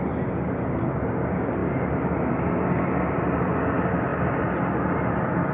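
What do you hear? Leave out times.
Turboprop airliner flying low on its landing approach: a steady drone.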